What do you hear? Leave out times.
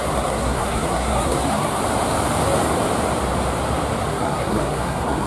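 Fishing boat engine running with a steady drone, mixed with the wash of surf breaking on the shore.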